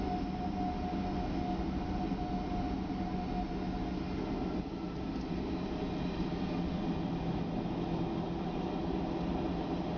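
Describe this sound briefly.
Cabin noise of a Boeing 737-800 taxiing, its CFM56-7B turbofan engines running at low taxi power: a steady low hum with a constant tone under the rush of air and machinery.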